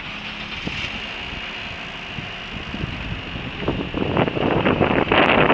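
A car engine running, growing louder and rougher over the last two seconds.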